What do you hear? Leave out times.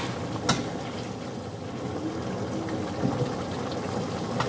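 Minced-beef sauce simmering and bubbling in a frying pan.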